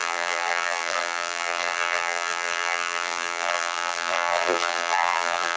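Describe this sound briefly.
A lathe-driven machine reamer cutting a bore in a metal block: a steady hissing scrape of the flutes shaving metal.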